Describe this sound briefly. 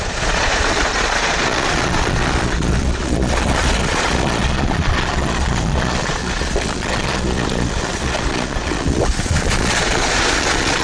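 Wind rushing over a GoPro action camera's microphone while skiing downhill, with skis hissing and scraping over groomed snow.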